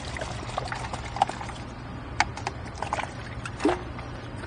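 Seafoam engine treatment being poured from its metal can into a plastic cup, with a few light clicks and taps from the can and cup over a steady low hum.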